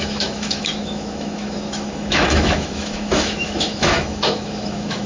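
Clunks and clicks of a kitchen range's oven door being handled and pulled open, the loudest thud about two and a half seconds in and a few lighter knocks after it, over a faint steady hum.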